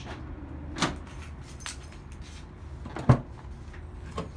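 A few separate sharp clicks and knocks from handling a Toyota Matrix's rear hatch, the loudest about three seconds in, as a hand reaches for the hatch handle under the rear emblem.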